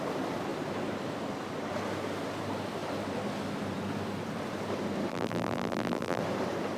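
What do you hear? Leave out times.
Boat engines running steadily under rushing, breaking surf.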